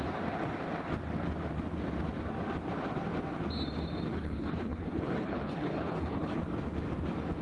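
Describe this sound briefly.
Steady crowd din echoing in an indoor sports hall, with a heavy low rumble.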